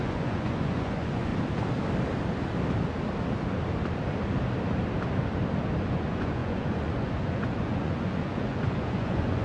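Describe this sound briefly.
Large ocean surf breaking, a steady wash of waves with no distinct single crash standing out.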